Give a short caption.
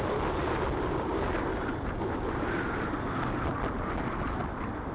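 Motorcycle engine running while riding through traffic, with road and wind noise. The engine pitch rises and falls a few times as it speeds up and slows.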